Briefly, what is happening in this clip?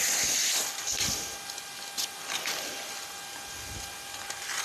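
Hands rubbing the back of a sheet of paper laid on a gel printing plate to transfer the paint, a papery swishing of quick back-and-forth strokes. It comes in three spells.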